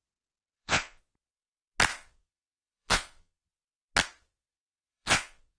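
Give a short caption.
Sharp clap-like percussive hits in an edited soundtrack.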